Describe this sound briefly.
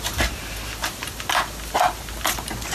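Butter slime being stretched and kneaded by hand, giving small scattered crackles and clicks.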